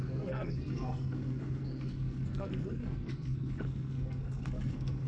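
Boat engine idling, a steady low hum, with faint voices of people aboard.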